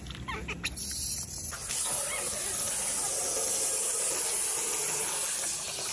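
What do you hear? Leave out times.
Water spraying from a hose over a baby monkey being washed in a plastic basin.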